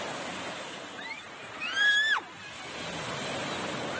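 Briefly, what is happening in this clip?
Small waves breaking and washing up the shore in swells.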